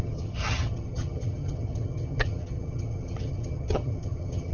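Metal bench scraper chopping down through soft pretzel dough onto a wooden cutting board: a few light taps spread out about every second and a half, over a steady low hum.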